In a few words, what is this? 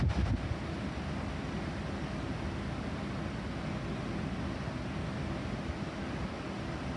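electric fan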